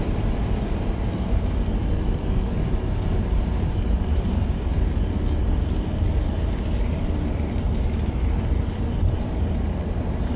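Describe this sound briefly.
Car driving on a dirt track, heard from inside the cabin: a steady low rumble of engine and tyres, with a faint engine note drifting up and down.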